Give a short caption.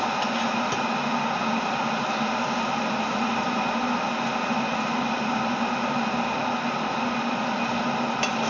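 Egg cooking in a pot with a steady sizzling hiss over a constant mechanical hum.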